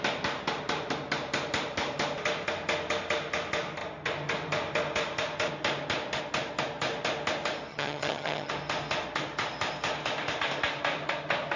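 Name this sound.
hammer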